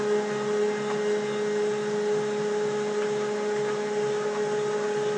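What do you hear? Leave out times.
Stepper motors of a home-built LinuxCNC machine driving the gantry on a rapid traverse along the Y axis at constant speed. They make a steady, even-pitched whine with a strong middle tone over a lower one.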